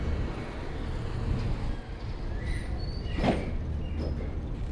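Wind rumbling on an action camera's microphone while cycling, with a few brief high-pitched chirps or squeaks a little past the middle.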